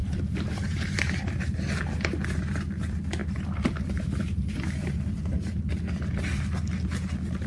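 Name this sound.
mailer envelope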